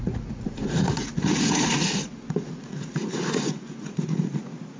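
Cardboard shipping box handled and turned around on a wooden workbench: a scraping slide about one and a half seconds in, with light taps and scratches of a knife and fingers on the cardboard and tape.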